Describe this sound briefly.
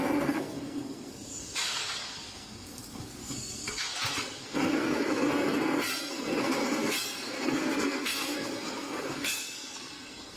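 QTJ4-25D automatic concrete block making machine running through its moulding cycle: metal clanks and rattles of the mould and pallets, broken by long, louder stretches of buzzing from the vibrating table compacting the concrete.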